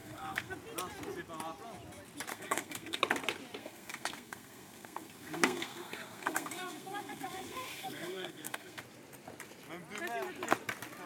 Brussel, Belgium - Skatepark
On the Brussels skatepark, young girls playing skateboards. On the beginning, a mother taking care to her children. After a class is beginning. During this recording, a junkie asked me for drugs !